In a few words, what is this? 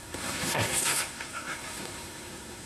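thump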